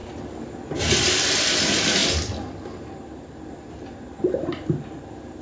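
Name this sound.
water tap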